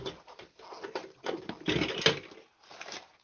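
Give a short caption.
Irregular rustling, scraping and knocking of things being handled and moved close to the microphone.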